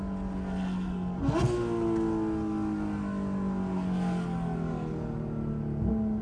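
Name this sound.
car engine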